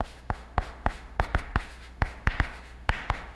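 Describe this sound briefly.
Chalk writing on a blackboard: a quick run of sharp taps and short scratchy strokes as letters are written.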